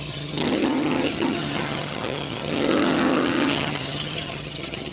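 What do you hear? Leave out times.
Motocross bike engine pulling hard under throttle, close to the microphone.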